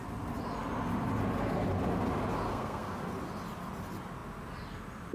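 A motor vehicle passing by, its noise swelling to a peak about two seconds in and then fading away, with one short tap near the end.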